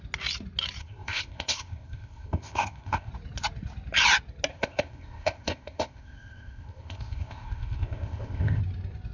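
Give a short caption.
Metal spoon scraping and clicking against a clay bowl while stirring chopped chillies and ginger-garlic paste.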